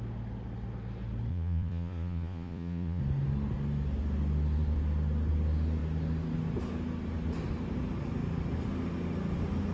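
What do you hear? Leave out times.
CrossCountry Class 220 Voyager diesel multiple unit pulling away.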